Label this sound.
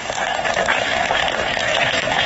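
pouring liquid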